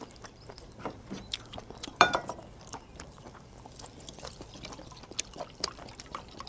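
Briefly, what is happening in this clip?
Makgeolli being poured from a plastic bottle into a small metal bowl, with liquid splashing and trickling and the light clicks and knocks of the bottle being handled.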